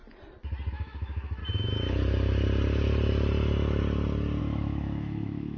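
Small motor vehicle engine comes in about a second in with an uneven, pulsing chug, then runs loud and steady from about two seconds on as the vehicle moves off, with a brief high squeak near two seconds in.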